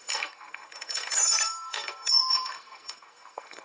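Toy xylophone's metal bars struck unevenly by a baby's hand: scattered single notes that ring briefly, the loudest about one and a half seconds in and just after two seconds.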